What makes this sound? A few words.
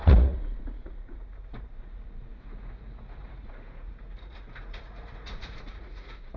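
door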